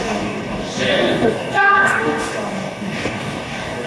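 Talk, with one short, loud call about two seconds in.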